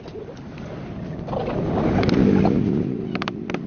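A motor vehicle passing close by, its engine noise swelling to a peak in the middle and fading away, with a few quick clicks about three and a half seconds in.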